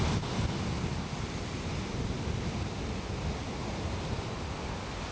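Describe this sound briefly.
Ocean surf breaking and washing up a sandy beach, a steady rushing wash, with gusty wind buffeting the microphone in a low rumble.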